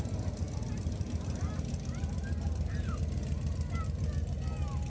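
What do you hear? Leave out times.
Classic cars' engines rumbling steadily as they creep past at close range, with a crowd's voices and calls over them.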